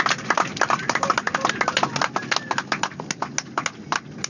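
Passengers clapping in an Airbus A330's cabin just after touchdown. The applause is dense at first and thins out to scattered claps near the end, over the low rumble of the landing roll.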